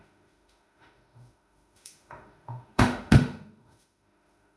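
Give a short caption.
Kitchen knife knocking on a plastic cutting board as garlic cloves are cut: a handful of sharp knocks.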